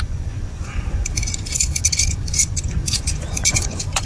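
Metal quick-release plate for a camera gimbal being handled and fitted to the underside of a mirrorless camera. It makes a quick string of sharp little clicks and rattles, starting about a second in.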